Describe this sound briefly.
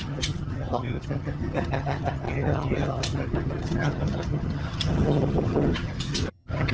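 Indistinct voices of a small group of people talking over a steady low rumble, with sharp clicks now and then.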